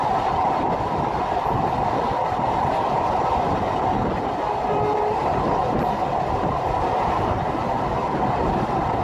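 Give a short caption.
Passenger train coaches running at speed on an elevated viaduct, heard from an open coach window: a steady, even rush of wheels on rail with rattle from the running gear.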